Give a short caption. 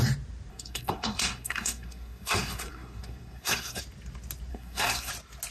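Clear glue slime with a foam-bead top being pulled from its tub, pressed and stretched by hand: irregular sticky clicks and small pops, some much louder than others.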